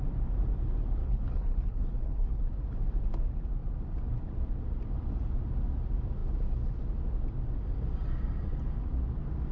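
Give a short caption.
Steady low rumble of a car driving, engine and road noise heard from inside the cabin, with a few faint ticks.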